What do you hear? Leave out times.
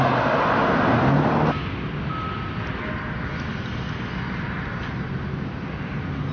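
Street traffic with a large vehicle's engine running close by, its low hum shifting in pitch, and a few sharp clicks.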